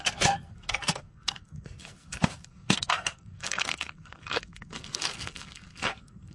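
Plastic food packets crinkling and rustling, with small clinks of a metal cook pot and its lid, as food is unpacked from inside the pot in a string of short, irregular handling sounds.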